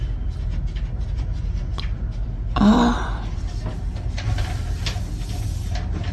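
Sliding glass doors of a Dreamline corner shower moved by hand along their track, with soft rolling and light clicks of the frame. A short breathy voice sound comes about two and a half seconds in, over a steady low hum.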